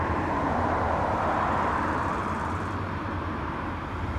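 Distant four-engine turboprop drone of a C-130 Hercules transport plane in flight, a steady rushing hum with a low undertone that slowly fades.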